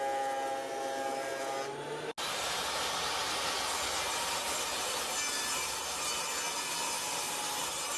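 A benchtop thickness planer runs with a wenge board feeding through, its hum sagging a little in pitch. About two and a half seconds in, the sound switches to a table saw cutting a glued-up wenge end-grain panel into strips on a crosscut sled, a steady dense rushing noise.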